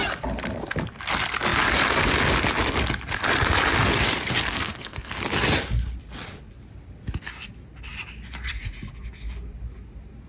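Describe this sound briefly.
Unboxing packaging being handled: plastic wrap crinkling and rustling around a plastic part and cardboard box flaps being worked, with sharp clicks and a few knocks, in irregular bursts.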